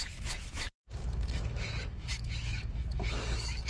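Daiwa Saltist MQ 4000 spinning reel being cranked on a jig retrieve, its gears ticking and scraping in quick succession over a steady low rumble. The sound cuts out for a moment about a second in.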